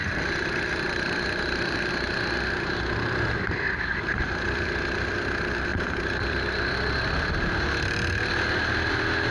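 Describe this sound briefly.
Racing kart engine heard from the kart's onboard camera, its pitch climbing along each straight and dropping back for the corners several times. A few sharp knocks stand out over the engine.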